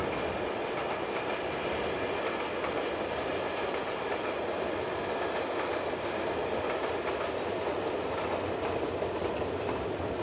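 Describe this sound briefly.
Container freight train's wagons rolling past on the rails: steady rumble and clatter of wheels.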